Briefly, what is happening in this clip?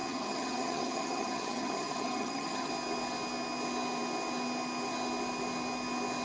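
Durst RCP20 print processor running: its new geared DC drive motor turns the rollers with a steady, even hum and a constant tone. It draws a sheet of paper in through the roller transport.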